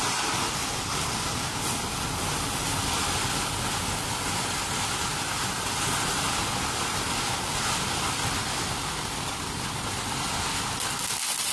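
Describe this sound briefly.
Ground firework fountain (a triple fountain) burning with a steady hissing rush.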